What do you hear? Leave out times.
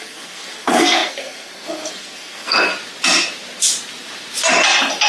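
Irregular metal clanks and clinks of hand tools and motorcycle parts being handled and fitted.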